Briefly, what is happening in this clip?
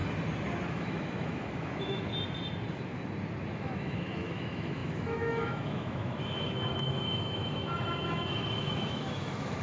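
Busy city road traffic: a steady noise of passing vehicles.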